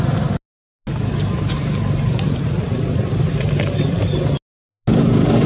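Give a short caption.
Steady low mechanical hum with background noise.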